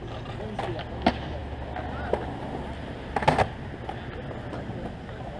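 Skateboard clacks and knocks on concrete: a sharp one about a second in and a louder cluster about three seconds in, over a low rumble.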